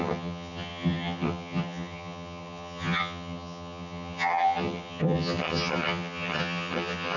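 Light kitchen handling sounds of a glass, a plastic straw and a half-and-half carton on a granite counter: a few faint clicks, then from about halfway through a run of sharp little knocks and clinks as the carton is set down and the glass is stirred.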